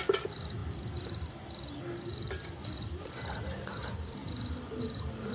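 A cricket chirping steadily, a high-pitched trill repeating about twice a second, over low rustling and handling noise.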